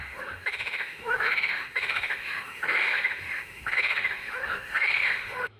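A run of short, rapidly pulsed animal calls, repeating more than once a second, cutting off abruptly near the end.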